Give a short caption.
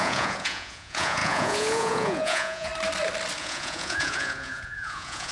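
Skateboard wheels rolling on the bare concrete of an empty pool.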